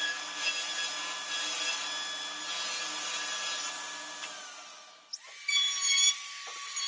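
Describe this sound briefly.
Table saw motor spinning up and running while it rips strips of oak flooring, the cuts coming as repeated surges.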